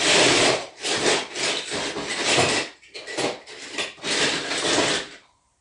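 Someone rummaging through a storage bin of stored things, a run of loud scraping and rubbing strokes that stops about five seconds in.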